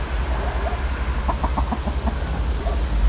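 A faint bird call about one and a half seconds in: a quick run of about seven short notes.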